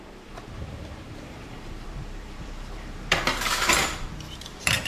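Clattering of hard objects, in a burst about three seconds in and a short sharp one near the end, over a faint low background.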